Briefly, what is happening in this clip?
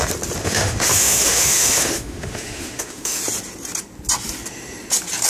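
Styrofoam packaging insert being slid out of a cardboard toy box and handled: rustling and rubbing.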